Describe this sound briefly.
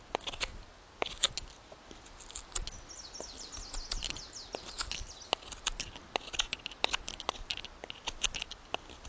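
NC Custom SCAR fixed-blade knife whittling wood in repeated short scraping strokes, with birds chirping in the background.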